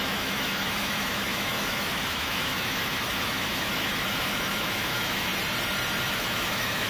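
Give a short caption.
Loud, steady hum of a container ship's engine room: running diesel engines and auxiliary machinery blending into one constant din, with a few faint whining tones over it.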